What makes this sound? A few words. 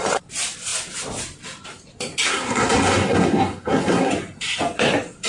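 rubbing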